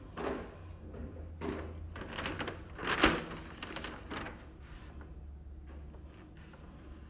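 Handling noise: a string of knocks and rustles, the loudest about two and a half seconds in, over a steady low hum.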